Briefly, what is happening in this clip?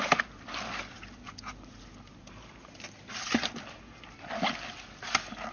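Water sloshing and splashing in a plastic bucket as live fish are handled and tipped into it, in several irregular bursts with small knocks and clicks between.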